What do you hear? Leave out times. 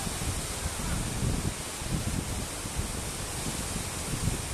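A tall waterfall crashing steadily into its plunge pool: a constant, even rushing of falling water. Wind buffets the microphone with uneven low rumbles underneath.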